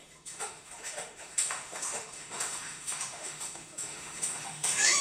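A baby splashing in a plastic baby bathtub, slapping the water in irregular splashes, with the loudest burst near the end.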